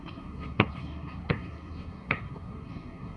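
A basketball bouncing on a hard court: four sharp bounces a little under a second apart, stopping about halfway through.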